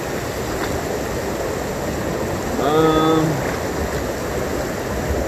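Steady rush of a rain-swollen creek running high over a small rapid of rocks. About two and a half seconds in, a man's voice makes a brief sound.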